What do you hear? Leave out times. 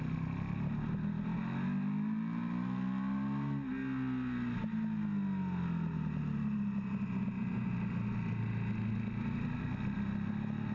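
KTM 1290 Super Duke GT's V-twin engine at track pace, heard from on board, its pitch climbing and falling again and again as the rider accelerates out of corners and rolls off into the next.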